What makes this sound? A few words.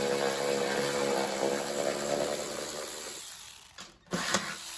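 electric ratchet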